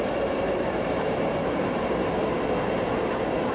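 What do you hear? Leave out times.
Taipei Metro train running, heard from inside the passenger car: a steady rolling noise with an even electric whine underneath.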